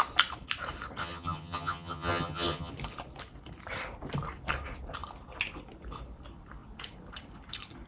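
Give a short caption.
Close-miked eating of fish curry and rice by hand: wet chewing, lip smacks and the squish of rice and gravy being mixed in the fingers.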